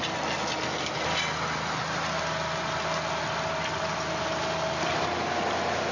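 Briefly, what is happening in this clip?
Deutz-Fahr 6210 tractor's six-cylinder diesel engine running steadily under load while pulling a disc harrow through stubble, with scattered knocks and clatter from the harrow.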